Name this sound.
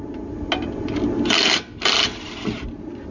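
impact wrench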